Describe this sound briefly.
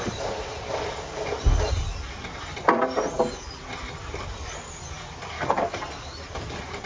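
Acacia log debarking machine running with a steady mechanical rumble and rattle.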